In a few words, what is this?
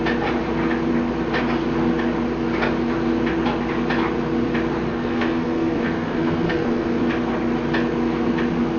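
ticking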